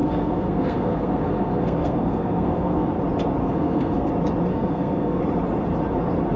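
Steady in-flight cabin drone of an Airbus A321neo: the even roar of engines and airflow heard inside the passenger cabin, with a few faint ticks.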